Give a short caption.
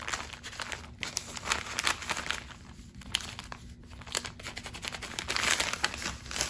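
Brown kraft paper bag handled and folded by hand, crinkling and rustling almost without a break, with a few short pauses.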